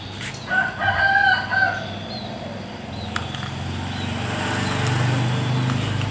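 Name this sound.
rooster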